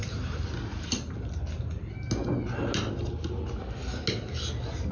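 Metal forks clicking and scraping against plates and a bowl while eating noodles, a few sharp clicks spread over a quiet background.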